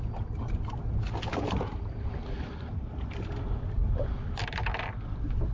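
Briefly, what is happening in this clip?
Small fishing boat at sea: a steady low rumble of wind and water.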